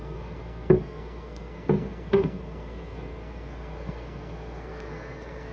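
Three short dull knocks, about half a second in, about one and a half seconds in and again half a second later, over a steady background hum.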